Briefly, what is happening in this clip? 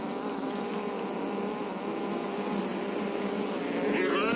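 Small two-stroke gas string trimmer (25 cc) running.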